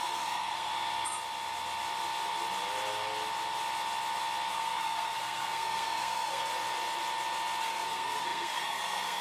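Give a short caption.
Compressed-air gravity-feed spray gun hissing steadily as it sprays finish onto the wood.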